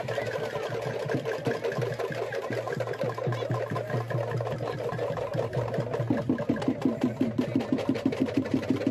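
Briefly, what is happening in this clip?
Traditional Langoron dance of Matupit Island, Papua New Guinea: a group of men chanting together over a fast, even percussive clatter.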